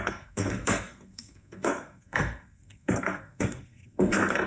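Hollow plastic Easter eggs being pulled apart and their halves set down on a tabletop: a string of sharp, irregular plastic clicks and taps, about ten in all.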